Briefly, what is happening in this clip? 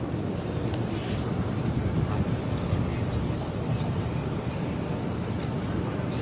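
Outdoor crowd ambience: a steady low rumble with indistinct voices in the background.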